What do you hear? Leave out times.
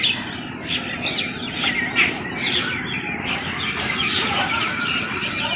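Many small birds chirping together in a dense chorus of short, quick calls, over a low background noise.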